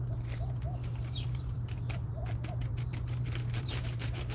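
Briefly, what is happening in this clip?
Small birds chirping again and again over a steady low hum.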